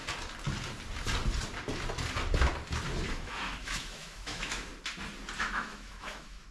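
Irregular knocks, clicks and scuffs, with heavier thumps about one and a half and two and a half seconds in.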